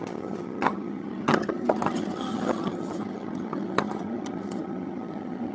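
Handling noises on a desk: a few light knocks and clicks as the silver bar and the pocket scale are picked up and set down, over a faint steady hum.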